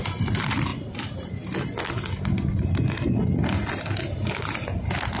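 Paper invoice and plastic courier mailer crinkling as hands pull the thin bill out of the mailer and unfold it: a run of irregular crackles.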